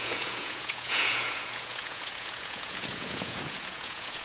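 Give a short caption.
Steady rain falling.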